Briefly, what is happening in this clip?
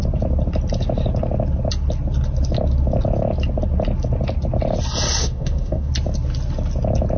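A person chewing chewy gummy candy with snap-in implant dentures: wet mouth sounds and small clicks, close to the microphone, over a steady low hum.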